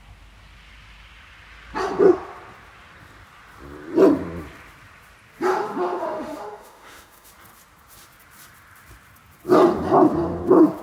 Irish wolfhound & Finnish hound barking at Pukinmäki dog park in Helsinki. Phone recording, slightly RX:d.
bark, barking